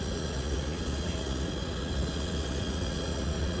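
Steady jet turbine noise on an airport apron: a continuous whine made of several high steady tones over an even low rumble, around a Boeing 737-800 parked for refuelling.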